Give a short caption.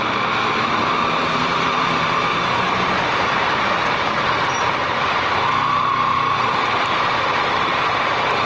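Motorcycle engine running under way in traffic, its pitch rising and falling as it accelerates and eases off, over a steady rushing noise of wind and road.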